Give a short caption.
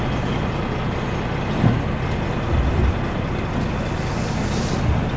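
Kenworth W900 semi truck's diesel engine running steadily at low speed.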